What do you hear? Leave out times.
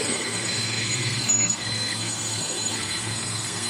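Jean Tinguely's motorised kinetic sculptures running: metal wheels, belts and arms turning with squeals, a steady high-pitched whine and scattered clicks.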